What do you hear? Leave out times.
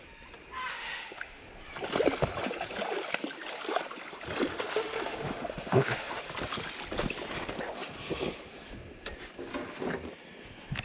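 Hooked Murray cod splashing at the water's surface beside a small boat as it is played in and netted. Irregular splashes and knocks.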